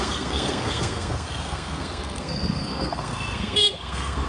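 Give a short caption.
City street traffic: motor vehicles running and passing, with horns tooting now and then.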